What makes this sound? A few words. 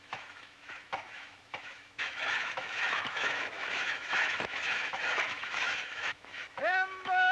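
axe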